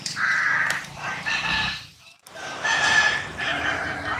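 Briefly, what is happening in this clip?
Chickens calling, with a rooster crowing, in short stretches broken by brief gaps. A short, sharp rising squeak.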